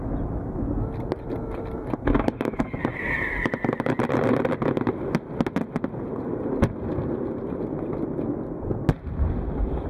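Fireworks display: a continuous rumble of bursting shells, with a dense volley of sharp bangs and crackles from about one and a half to four and a half seconds in, then two single loud bangs later on.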